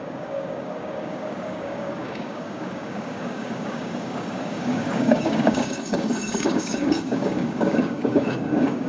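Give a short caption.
CKD Tatra tram passing close by on curved track, its steel wheels clattering over the rails and points.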